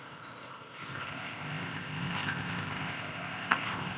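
An engine running steadily, building up about a second in and then holding an even note. A single sharp click comes near the end.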